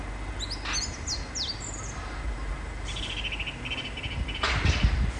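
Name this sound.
bird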